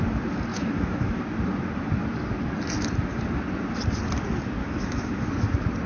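Metal scissors snipping through paper, a few short crisp cuts and rustles, with most of them coming in the second half, over a steady low background rumble.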